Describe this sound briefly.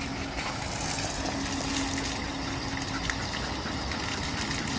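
Labrador Retriever puppy panting as it lies and rolls on the ground, with a short scraping rustle late on.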